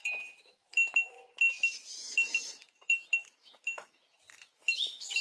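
A small metal bell jingling in short, irregular pings, as if swinging with movement. Hissy rustling comes in about one and a half seconds in and again near the end.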